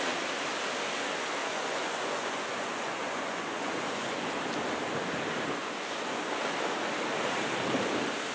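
Ocean surf breaking and washing up the beach in a steady rush, the swell raised by an approaching typhoon, growing a little louder near the end.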